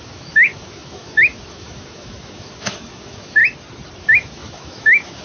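Indian peafowl chick peeping: six short, rising, whistle-like peeps in two groups of three, about three-quarters of a second apart, with a single click between the groups.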